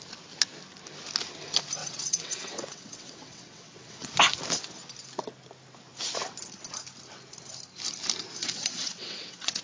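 Scattered crackling, rustling and snapping of leaves, twigs and brush as a person and a puppy move through woodland undergrowth, with a few louder rustles about halfway through.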